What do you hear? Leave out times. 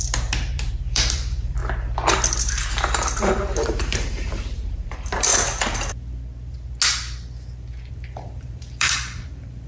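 Hands setting plastic fidget toys down on a foam mat and picking them up: irregular sharp clicks and knocks, about a dozen, with short stretches of rustling between them.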